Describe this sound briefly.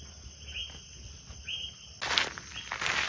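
A loud insect drone holds steady.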